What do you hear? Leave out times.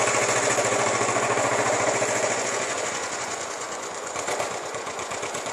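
A John Deere L tractor's small two-cylinder engine running steadily at work, a quick, even chugging.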